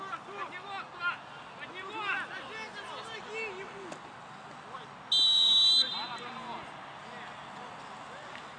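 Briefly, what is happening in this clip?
Footballers shouting to each other on an open pitch.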